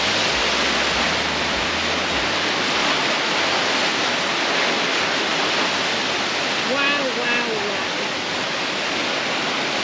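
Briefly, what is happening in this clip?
River water rushing through a narrow limestone gorge, a steady roar of water noise.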